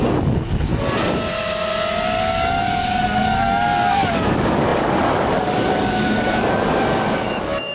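Eachine EC250 racing quadcopter's brushless motors whining on a 4S battery, the pitch falling sharply near the start, then climbing slowly and sagging again as the throttle changes. About seven and a half seconds in, a steady high beeping starts, a little over two beeps a second.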